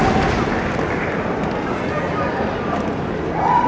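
Kendo bamboo shinai: one sharp clack at the start and a few fainter clacks, over a steady hubbub of voices, with a long drawn-out kiai shout near the end.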